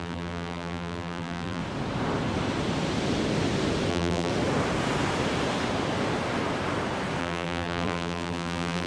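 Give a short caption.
Big ocean waves crashing as surf, with a steady wash between them.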